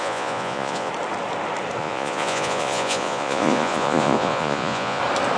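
Onewheel Pint electric board being ridden over pavement: a steady rush of tyre rolling noise and wind over the microphone, with a few light ticks and a heavier rumble for about a second near the middle.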